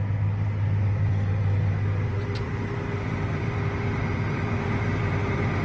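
Farm tractor's engine running steadily while pulling a grain drill, heard from inside the cab: a constant low drone with a faint higher tone above it.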